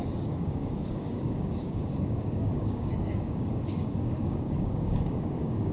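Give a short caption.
Steady road and engine noise heard inside a moving car's cabin: an even, low rumble with no sudden events.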